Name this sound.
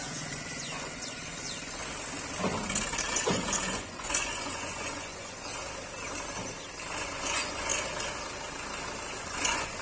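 tractor engine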